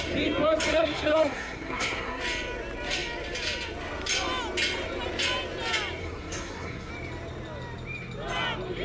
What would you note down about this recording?
Demonstration against Detention Centrum. Recorded w/ Parabolic Dish Dodotronic.